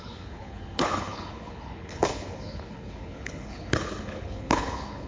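Four sharp hits a little over a second apart, each with a brief ring: the back-and-forth strikes of a doubles rally.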